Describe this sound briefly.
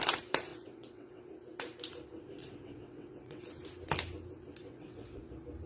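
Kittens' claws scratching and picking at a foam wall panel and scuffling on a concrete floor: a dozen or so short, irregular scratchy crackles over a faint steady hum.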